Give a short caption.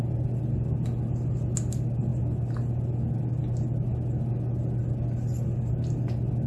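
Steady low hum, with a few faint, light clicks of small metal lock parts being handled as the plug of a pin-tumbler lock is worked out.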